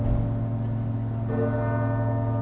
Recorded the Bells from the Minster of Ulm
Ulm, Germany, 16 November 2012, ~22:00